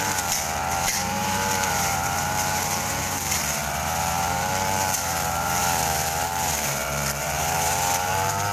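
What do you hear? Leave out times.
Two backpack brush cutters running together as they cut through ferns and undergrowth. Their small engines keep rising and falling in pitch as the cutting heads load and unload.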